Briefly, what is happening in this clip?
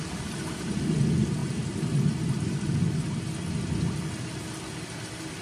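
Steady rain falling.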